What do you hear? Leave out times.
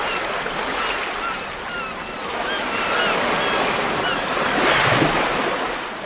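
Looped beach ambience of surf.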